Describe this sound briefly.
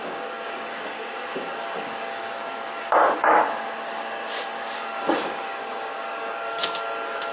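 Irregular metal clicks, taps and knocks from a small wrench and screws being worked while a filament feeder's stepper motor and metal drive block are fastened to a 3D printer's metal frame.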